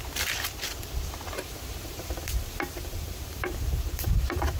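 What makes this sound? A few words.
knife chopping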